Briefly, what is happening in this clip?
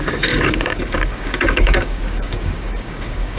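Sailboat winch ratcheting.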